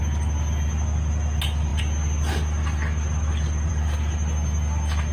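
A few short, wet bites and mouth sounds of watermelon being eaten, the loudest about one and a half seconds in, over a steady low hum and a faint high steady tone.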